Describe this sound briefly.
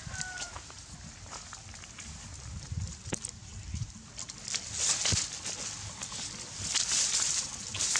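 A dog digging and nosing into a hole in dry grass and soil.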